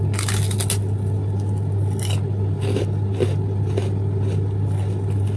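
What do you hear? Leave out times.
A person biting into and chewing crisp Want Want crackers: soft crunching with a few sharper bites.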